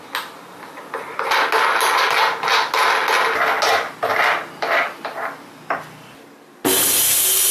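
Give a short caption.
Hand-turned clamp knobs and parts clicking, knocking and rubbing on a plywood sled.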